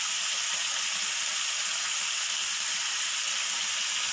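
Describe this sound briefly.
Diced chicken pieces sizzling steadily in hot oil in a nonstick frying pan.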